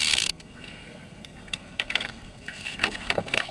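Knocks and clatters of gear and fish being handled on a kayak: a short rush of noise at the start, then a quick run of sharp knocks in the last two or three seconds.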